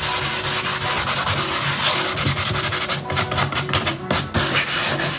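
Hand sanding with a folded sheet of sandpaper over the painted wooden door of a small cabinet: quick scratchy back-and-forth strokes, lighter and more broken in the second half. The light sanding evens out a dry-brushed paint finish.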